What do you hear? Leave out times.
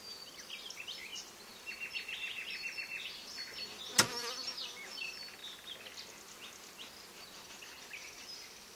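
Honeybees buzzing over an opened hive.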